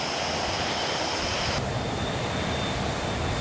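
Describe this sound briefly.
Large helicopter flying low, a steady high turbine whine over the rotor and engine noise.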